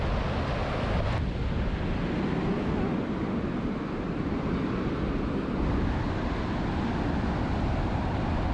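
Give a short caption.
Ocean surf washing onto a beach, with wind buffeting the microphone in a steady low rumble.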